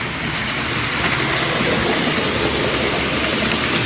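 OO gauge model train running along the track, a steady rumble of wheels on rail and motor whirr that grows slightly louder as it approaches.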